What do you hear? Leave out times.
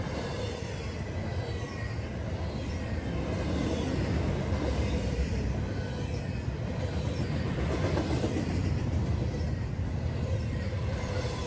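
Double-stack intermodal freight train's well cars rolling past close by: a steady loud rumble and clatter of steel wheels on the rails, with faint steady high whining tones from the wheels.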